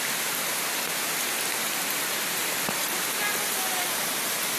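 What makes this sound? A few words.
rain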